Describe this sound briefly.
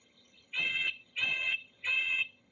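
Red-breasted nuthatch calling: two sets of three short calls, evenly spaced.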